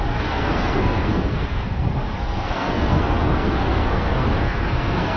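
Surf washing onto a sandy beach, with wind buffeting the microphone.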